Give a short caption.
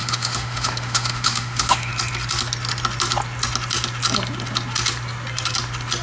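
Shih Tzu puppy licking the steel ball-valve nozzle of a crate water bottle: rapid, irregular clicks and taps of tongue and ball on the spout, over a steady low hum.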